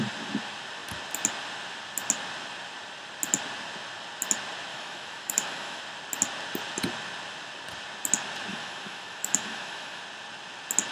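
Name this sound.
computer mouse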